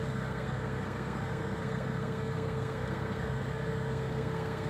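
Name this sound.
tractor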